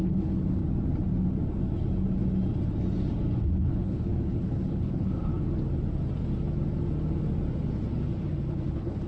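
A car's steady low rumble, with a brief louder swell about three and a half seconds in.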